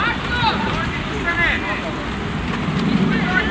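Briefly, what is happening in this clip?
Wind rumbling on the microphone, with distant high-pitched shouts and calls from young footballers on the pitch.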